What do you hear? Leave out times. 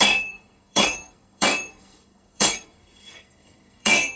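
Hand hammer forging a red-hot 1 cm round steel bar on an anvil, working one half of the split bar.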